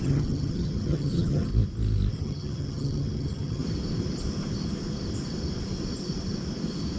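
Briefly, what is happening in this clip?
Outdoor summer ambience: insects chirping steadily in a fast, even pulse, over a low rumble on the microphone that swells and fades.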